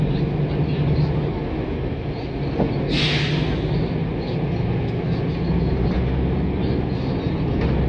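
Inside a NABI 416 transit bus: the steady low drone of the bus's engine and drivetrain, with a short hiss of released compressed air about three seconds in.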